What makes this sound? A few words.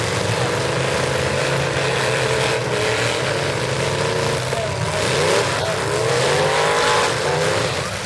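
car engine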